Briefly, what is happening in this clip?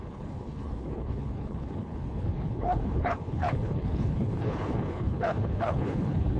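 Skateboard wheels rolling on asphalt, the roar growing steadily louder as the board picks up speed downhill.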